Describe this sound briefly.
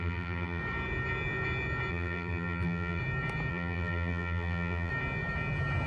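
A car drives past.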